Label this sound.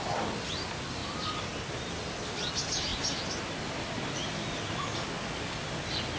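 bird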